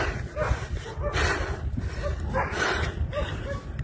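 A dog barking repeatedly, about once or twice a second, over a steady low rumble.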